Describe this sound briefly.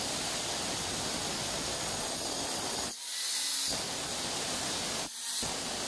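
Handheld angle grinder grinding the granite edge of a kitchen-sink cutout, its disc running steadily against the stone, broken by about a dozen brief gaps. The edge is being trimmed square so the sink can sit inside the opening.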